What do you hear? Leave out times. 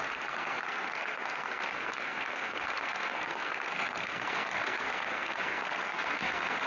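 A large audience applauding steadily: a dense, even clatter of many hands clapping.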